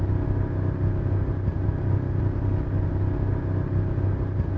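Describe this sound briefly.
Boat motor running steadily at cruising speed, an even drone with a strong low hum.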